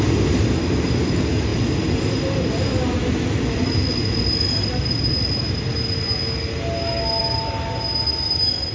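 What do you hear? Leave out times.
Diesel-hauled passenger train pulling in alongside the platform.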